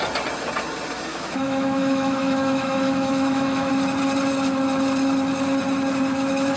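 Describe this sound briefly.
Heavy farm machinery running. First a Claas Axion 830 tractor is heard pushing maize silage on the clamp.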